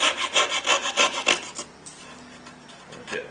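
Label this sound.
coping saw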